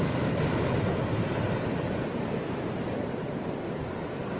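Sea waves breaking on a rocky shore and surf washing over and around the rocks, a steady rush that is loudest in the first second or so as a wave splashes on the rocks.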